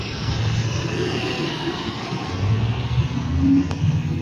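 Heavy truck engine running as it rolls past, a steady low rumble mixed with road traffic noise.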